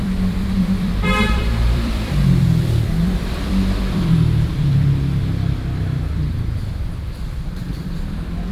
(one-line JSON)
{"title": "民榮公園, Da’an Dist., Taipei City - in the Park", "date": "2015-07-24 15:51:00", "description": "Bird calls, Thunder, Traffic Sound", "latitude": "25.04", "longitude": "121.54", "altitude": "15", "timezone": "Asia/Taipei"}